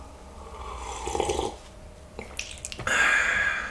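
A man sipping a drink from a cup, with a short slurp about a second in, then a longer, louder breathy exhale about three seconds in that fades away. A faint steady electrical hum runs underneath.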